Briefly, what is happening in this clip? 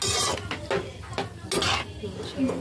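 A ladle stirring vegetables in coconut milk in a metal wok, scraping and knocking against the pan several times.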